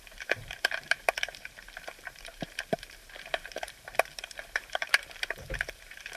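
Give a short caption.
Dense, irregular crackling and clicking heard underwater through the camera sunk in a crab drop net, a steady scatter of sharp ticks over a constant hiss.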